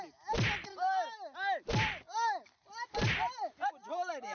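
Three heavy slap-like thwacks, about a second and a half apart, from a man being beaten with a sandal in a staged slapstick fight. Between the blows come repeated high yelps that rise and fall several times a second.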